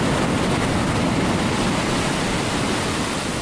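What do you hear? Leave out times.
Ocean surf breaking on a sandy beach: a steady wash of waves that swells and fades.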